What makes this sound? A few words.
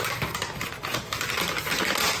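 paper mold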